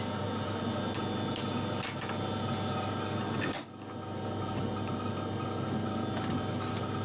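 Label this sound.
lathe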